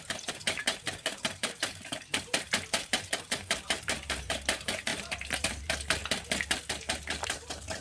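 Egg being beaten by hand in a bowl: quick, regular clicking strokes of the utensil against the bowl, about six a second.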